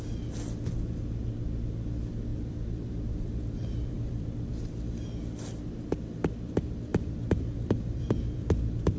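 A tent peg being hammered into the ground: about nine sharp knocks, roughly three a second, starting about six seconds in. A steady low hum runs underneath.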